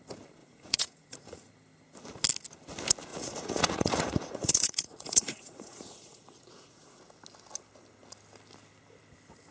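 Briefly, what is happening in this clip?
Mazama pocket gopher moving through its burrow close to the microphone, with scraping, crunching and rustling of soil and roots. The sound comes in two stretches.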